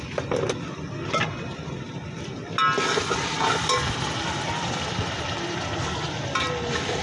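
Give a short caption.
A long metal ladle stirs and scrapes chicken, potatoes and masala frying in a large aluminium pot, clinking often against the pot's sides. There are a few light taps first.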